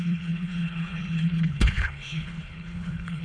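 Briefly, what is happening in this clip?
Wind rushing over the microphone of an action camera on a pole during a tandem paraglider flight: a steady low hum with an airy rush above it, broken by several sudden buffeting thumps.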